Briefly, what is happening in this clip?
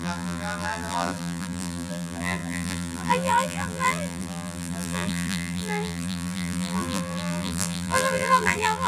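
Goats bleating in wavering calls, mixed with a woman's voice, over a steady low hum.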